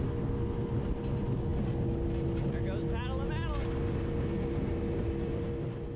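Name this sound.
outboard motor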